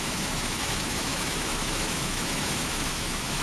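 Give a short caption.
Heavy rain mixed with hail pelting a street and parked cars: a steady, dense hiss.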